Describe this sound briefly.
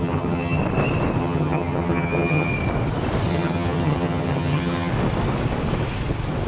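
Steady engine and road noise from a moving vehicle riding along a town street, mostly a low drone.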